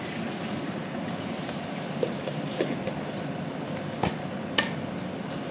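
Mutton liver sizzling and bubbling in oil in a saucepan, a steady hiss, with a few light taps in the second half.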